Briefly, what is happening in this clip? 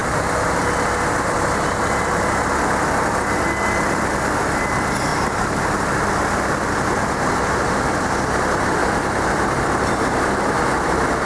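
Engine of a truck-mounted aerial work platform running steadily with the boom raised. A thin high tone pulses on and off for much of the time.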